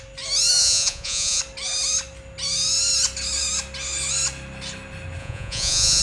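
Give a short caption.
Juvenile long-tailed shrike (Lanius schach) calling: quick wavering notes repeated in rapid runs with short breaks between them. A faint steady tone runs underneath.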